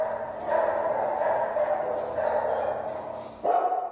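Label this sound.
dog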